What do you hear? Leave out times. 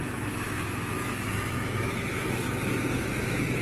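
Massey Ferguson 850 combine harvesting corn: its turbocharged Perkins six-cylinder diesel engine and threshing machinery running steadily under load, with faint high whines coming and going.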